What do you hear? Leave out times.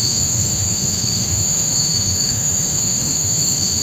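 Crickets chirping.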